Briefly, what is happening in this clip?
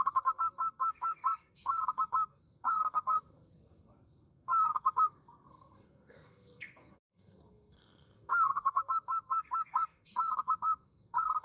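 Zebra dove (perkutut) giving its rapid staccato coo.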